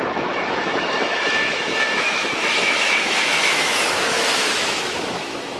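Airbus A330-900neo airliner's Rolls-Royce Trent 7000 turbofans passing low overhead on landing approach: a loud jet rush with a high fan whine. It swells to its loudest about two and a half to three and a half seconds in as the aircraft goes directly overhead, then fades as it moves away toward the runway.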